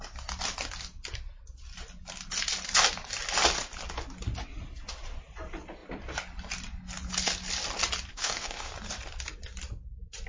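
Trading card pack wrappers crinkling and tearing as packs are opened and handled, in a run of irregular rustles.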